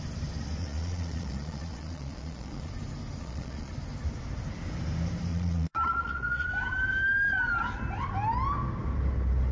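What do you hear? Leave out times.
Semi truck hauling a shipping-container trailer, its diesel engine a steady low rumble as it turns through an intersection.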